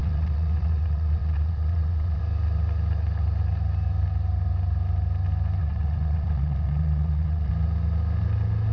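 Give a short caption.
BMW G 650 GS single-cylinder motorcycle engine running under way, pulling steadily.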